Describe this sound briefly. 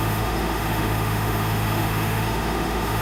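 Compact tractor engine running steadily while its rear backhoe digs.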